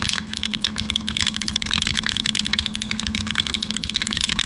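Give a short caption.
Continuous typing on a Wilba.Tech Thermal mechanical keyboard fitted with H1 switches lubed with Krytox 205g0 and filmed, GMK keycaps on an aluminium plate: a dense run of keystrokes with a few short pauses.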